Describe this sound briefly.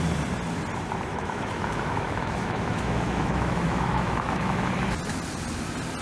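Steady low rumble of motor vehicle engines and street traffic.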